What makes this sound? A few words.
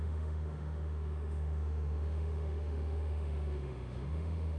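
track loader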